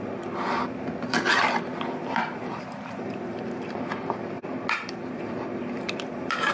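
Metal spoon stirring and turning chunks of raw swordfish in an oily marinade in a ceramic bowl: soft wet squishing, with two sharp clinks of the spoon against the bowl, about two and a half seconds apart, over a steady low hum.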